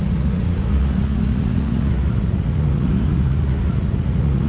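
Dense road traffic of motor scooters and cars passing close by, with steady engine noise.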